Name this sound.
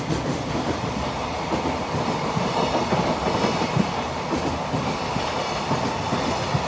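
freight train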